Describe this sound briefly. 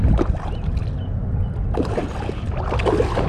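Wind rumbling on the microphone, with knocks and handling noise.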